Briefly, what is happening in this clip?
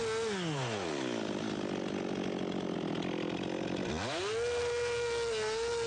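Stihl 362 two-stroke chainsaw running at full throttle, sawing through wood slabs, its pitch dipping briefly several times under load.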